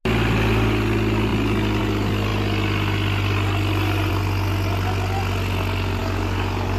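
New Holland tractor's diesel engine running steadily at an even idle.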